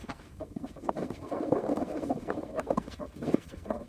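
Wood glue being squeezed from a bottle and worked over a pine board with a glue brush: a busy run of short, wet, sticky clicks and smacks that thickens about a second in.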